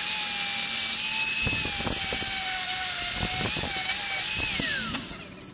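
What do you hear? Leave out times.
DeWalt angle grinder grinding a metal bracket.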